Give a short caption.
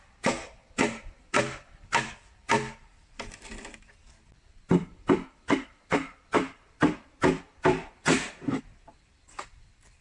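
Machete chopping bamboo.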